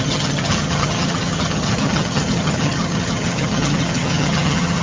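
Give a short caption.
Drag-racing V8s at the starting line, first running rough and low.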